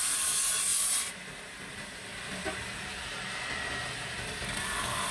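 Brake shoe lining held against an abrasive disc spun by a drill press, giving a steady grinding hiss over the motor's hum. The sharper, higher grinding cuts off suddenly about a second in, leaving a lighter rubbing hiss.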